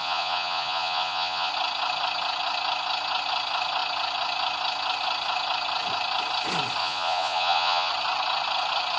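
DCC sound decoder in a model Class 128 parcels railcar playing its start-up sequence: a recorded diesel railcar engine, based on the Class 108 DMU engine sound, running steadily. It comes through the model's small speaker, thin and with little bass.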